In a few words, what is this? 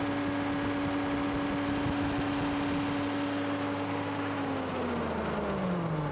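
tractor engine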